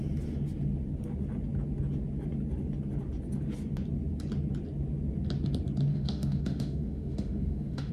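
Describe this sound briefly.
Pen writing on paper.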